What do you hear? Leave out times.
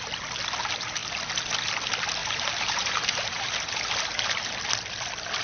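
Floodwater bubbling steadily up out of a storm drain opening in the ground: the drain is backed up and overflowing instead of draining.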